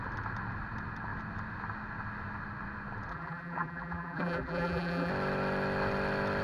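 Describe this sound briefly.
BMW E90 M3's 4.0-litre V8 through an exhaust with the secondary catalytic converters removed and a Megan Racing Supremo cat-back, pulling hard through the gears.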